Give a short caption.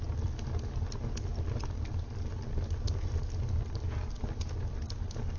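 Wood logs burning in a fireplace: a steady low rumble of flame with frequent small crackles and pops, and a few sharper snaps scattered through.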